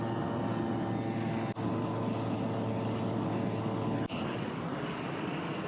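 Propane roofing torch burning with a loud, steady rushing flame noise, played over the wet torch-down roof membrane to dry it before repair. The noise dips for an instant twice, about one and a half seconds in and again at four and a half.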